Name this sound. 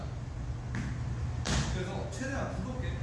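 impact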